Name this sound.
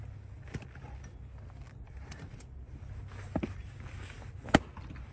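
axe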